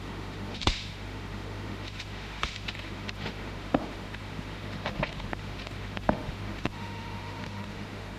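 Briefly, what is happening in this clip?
Steady low hum of an old film soundtrack, with scattered sharp clicks and knocks.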